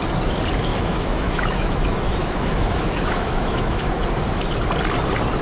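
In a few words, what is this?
cast net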